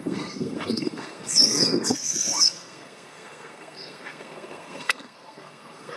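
A macaque squealing, two high, wavering cries in quick succession about one and a half seconds in.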